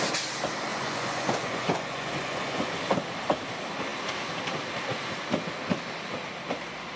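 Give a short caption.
Transport for Wales Class 197 diesel multiple unit passing close at low speed: a low engine drone under steady running noise, with wheels clicking over rail joints.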